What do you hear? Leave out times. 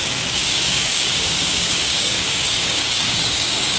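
Artificial indoor waterfall.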